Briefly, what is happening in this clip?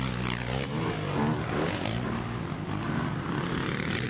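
Motocross dirt bike engine running hard as the bike passes close.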